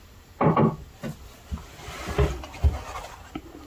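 Paper towel rustling and rubbing as a freshly inked fountain pen is blotted on it. There is a short louder rustle about half a second in, then a few light knocks on the tabletop.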